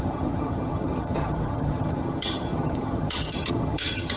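A utensil clinking against a ceramic bowl as chicken pieces are stirred in barbecue sauce: a few sharp clinks in the second half, over a steady low hum.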